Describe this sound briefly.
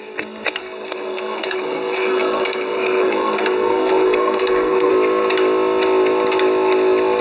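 A 5-inch gauge Heisler locomotive's geared engine and truck drive running on compressed air at about 8 psi for a transmission test, giving a steady, even clicking over a constant hum.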